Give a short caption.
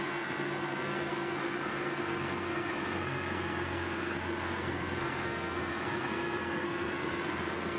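MS Maschinenbau sawmill line running: electric saw units and roller conveyors give a steady, loud machine noise with a constant hum.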